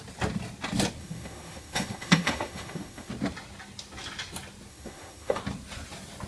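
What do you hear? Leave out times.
Foil-backed vibration-damping sheets being handled, flexed and pressed by hand onto a car door's bare metal inner panel.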